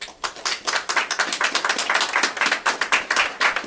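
A small group applauding, many hands clapping unevenly.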